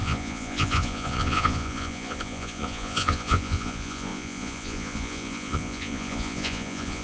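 Water in a planted aquarium trickling and sloshing, with irregular small splashes and clicks as plants are handled in the tank, over a steady low hum.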